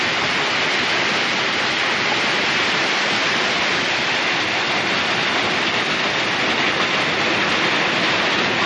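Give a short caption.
Hailstorm: hailstones and rain pelting down onto concrete in a loud, steady, dense hiss that does not let up.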